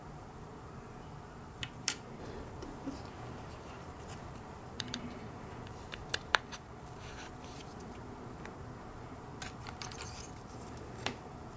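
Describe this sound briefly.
Plastic gears of a 3D-printed gearbox turning in about seven short bursts.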